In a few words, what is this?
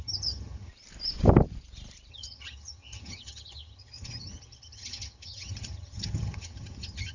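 siskin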